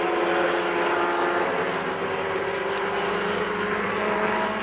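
Engines of several small 850 Promocional class race cars running at high revs together, a steady mix of engine notes with one note slowly shifting in pitch from about two seconds in as a car passes.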